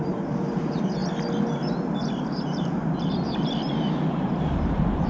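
Steady rushing of a river's current, with small birds chirping over it in several short bursts.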